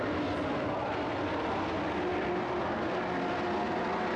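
Engines of a pack of dirt-track racing trucks running together on the oval, a steady blend of many overlapping engine notes.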